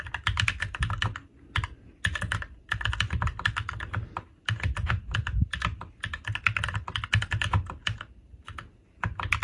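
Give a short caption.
Fast typing on a 40% mechanical keyboard: a dense clatter of key strokes in runs with short breaks.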